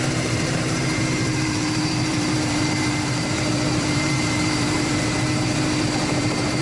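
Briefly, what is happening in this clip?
A firefighting helicopter's turbine engine and rotor running steadily in flight, heard from aboard.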